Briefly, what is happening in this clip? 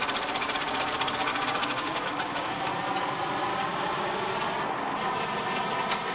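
Farm machinery's diesel engine running hard with a rapid, even beat, its pitch dipping and rising a little as the revs change.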